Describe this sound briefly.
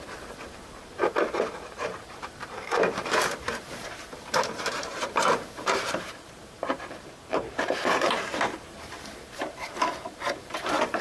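Thin plastic plant pot and short PVC pipes being handled and pushed through slots cut in the pot. Plastic rubs, scrapes and knocks on plastic in short bouts with quiet gaps between them.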